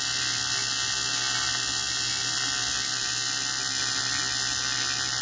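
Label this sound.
TIG welder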